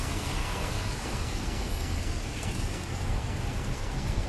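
Steady city street traffic on wet pavement: an even hiss of tyres on the rain-soaked road over a continuous low rumble of engines.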